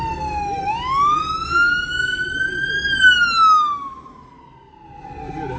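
Ambulance siren wailing: a slow rise and fall in pitch, dipping about a second in, climbing to a peak around three seconds in, then falling and fading briefly before rising again near the end.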